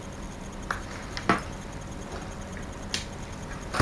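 Hands working open a taped cardboard box: a handful of short, sharp taps and scrapes on the cardboard, scattered through a faint background, the loudest about one and a half seconds in and again near the end.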